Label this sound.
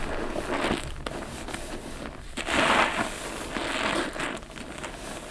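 sponge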